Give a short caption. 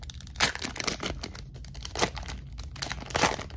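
Foil trading-card booster pack wrapper crinkling and tearing as it is pulled open.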